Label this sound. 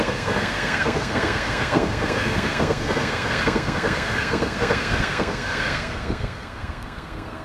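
train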